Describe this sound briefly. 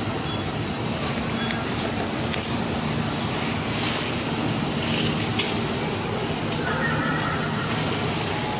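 Steady, high-pitched drone of an insect chorus.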